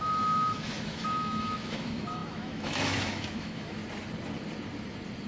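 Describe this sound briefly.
Backup alarm on heavy machinery beeping in a few pulses of uneven length over a running engine.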